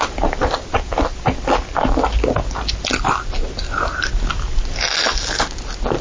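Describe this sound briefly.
Close-miked biting and chewing of crisp croffles (croissant waffles), the flaky pastry crackling between the teeth.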